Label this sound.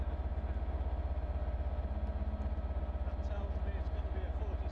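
diesel locomotive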